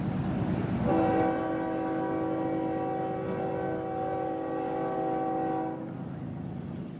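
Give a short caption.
Diesel freight locomotive's multi-note air horn sounding about five mostly long blasts with short breaks.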